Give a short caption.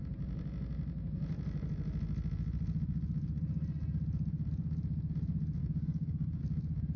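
Kawasaki Vulcan motorcycle engine running steadily under way.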